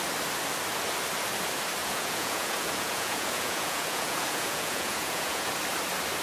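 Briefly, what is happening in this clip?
Waterfall pouring steadily into a rocky pool: an even, unbroken rush of water.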